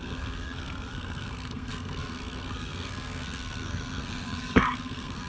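Boat outboard motor running steadily at low trolling speed, a constant drone, with wind and water noise. A brief sharp knock about four and a half seconds in.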